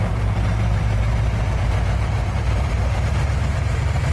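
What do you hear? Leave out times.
Metrolink diesel locomotive working under power as the commuter train pulls through, a steady low engine drone with a high whine and a mid tone rising slowly in pitch as it accelerates.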